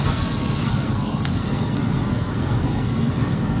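Car engine running at low speed, heard from inside the cabin as the car reverses slowly out of a garage: a steady low rumble.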